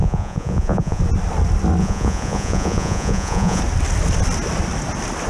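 River water rushing and splashing around inner tubes on a choppy stretch of current, with heavy wind buffeting on the camera's microphone.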